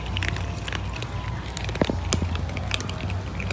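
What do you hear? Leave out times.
Several cats crunching dry kibble: a dense, irregular scatter of small crisp clicks over a steady low hum.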